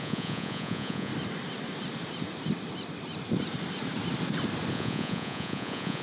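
Ocean surf on the beach, with wind buffeting the microphone in gusts. Over it, a high chirp repeats about three times a second and stops about three and a half seconds in.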